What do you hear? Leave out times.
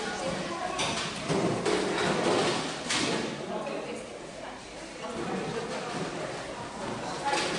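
Tap water running in several bursts, starting and stopping abruptly, into stainless steel brewing pots at steel sinks, with thuds from the pots as the brewing water is filled. People talk in the background.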